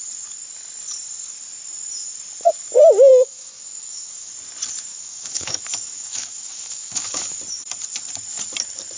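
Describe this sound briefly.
Sulawesi black pigeon (Turacoena manadensis) calling.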